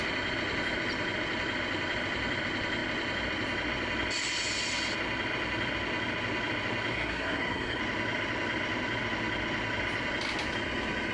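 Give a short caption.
RC truck sound unit playing a steady diesel-engine idle.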